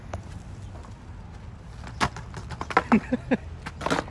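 Longboard dropped onto asphalt: one loud clack about two seconds in, then a quick run of knocks from the board and wheels a second later, and another knock near the end.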